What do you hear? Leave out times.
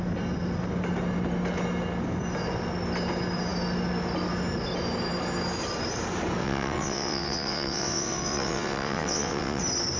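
Metrolink bilevel passenger cars rolling past on the rails.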